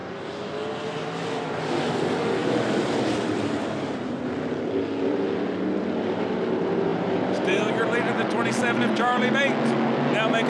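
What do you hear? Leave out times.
Engines of a field of dirt-track street stock cars running at low speed in a pack under caution, their pitch wavering.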